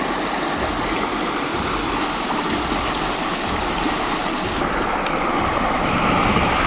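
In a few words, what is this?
stream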